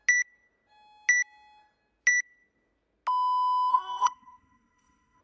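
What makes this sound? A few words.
timer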